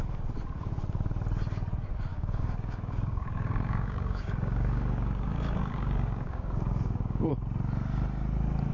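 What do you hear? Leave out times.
Motorcycle engine running while riding a dirt track, under a loud, steady low rumble of wind on the microphone, with a few short knocks from the rough ground.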